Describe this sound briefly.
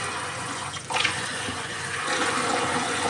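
Kitchen tap water running into a bowl of bean sprouts in a stainless steel sink, with a hand swishing and rubbing the sprouts in the water.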